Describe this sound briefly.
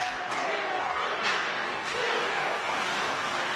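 Ice hockey game sounds in a rink: sharp clacks of sticks and puck and thuds against the boards over a steady arena hubbub, with brief shouts from players and spectators.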